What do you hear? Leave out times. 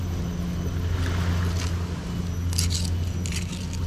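A steady low engine rumble, like a motor boat, throughout.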